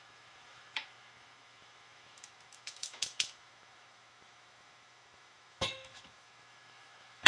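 Clicks and knocks from a wooden soap cutter as a loaf of cold process soap is pushed through it and cut into bars: a single click about half a second in, a quick run of sharp clicks around three seconds, then two knocks near the end, the last the loudest, the first with a brief ring.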